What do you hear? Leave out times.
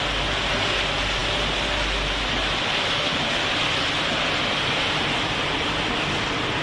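Loud, steady machinery noise on a snack-food packaging line.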